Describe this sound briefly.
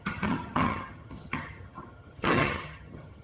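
An A-arm guard and its carriage bolts knocking and clunking against the suspension A-arm as the guard is held in place and the bolts are lined up. The knocks are irregular.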